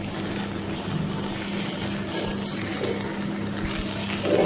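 Stuffed baby eggplants sizzling steadily in oil in a nonstick pan while they are turned with steel tongs. The oil has separated from the masala, the sign that the dish is fully cooked. A low steady hum runs underneath.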